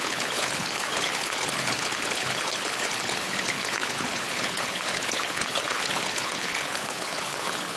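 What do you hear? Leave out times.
Steady rain falling on a leaf-guarded rain gutter and roof edge, with many close drops ticking one by one over the hiss.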